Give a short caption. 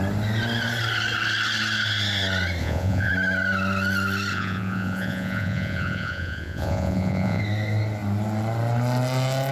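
Classic rear-wheel-drive Lada sedan drifting: its engine revs rise and fall several times while the tyres squeal.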